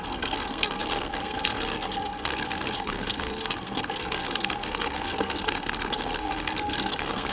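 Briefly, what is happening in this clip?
Bicycle rolling along a dirt forest track: a steady mechanical whirr with fine rattling from the ride.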